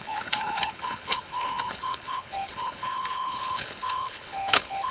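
A simple tune played in plain beep-like tones, with light clicks and rustles from handling a backpack and a sharp knock about 4.5 seconds in.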